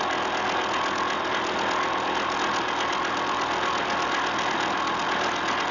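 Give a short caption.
Vertical milling machine cutting a notch through a cast bearing block, the cutter running in a steady continuous cut with a constant whine over the noise of the cut.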